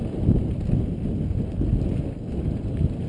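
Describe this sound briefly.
Wind buffeting a helmet-mounted camera and the rumble of a mountain bike's tyres on dry dirt singletrack at riding speed: an uneven, continuous low rush that swells and eases as the bike moves over the trail.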